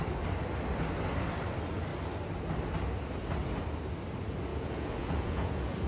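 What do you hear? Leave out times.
KiHa 183-5200 series diesel multiple unit pulling in along a platform: diesel engine rumble and rail noise grow as it approaches and rolls past.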